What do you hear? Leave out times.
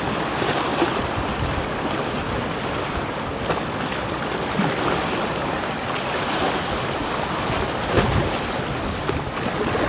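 Small sea waves sloshing and lapping against shore rocks.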